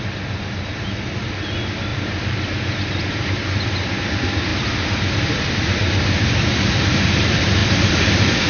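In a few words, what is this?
diesel locomotive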